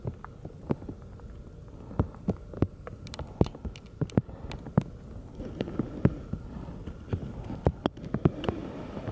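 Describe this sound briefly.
Hailstones hitting rock and dry grass close to the microphone.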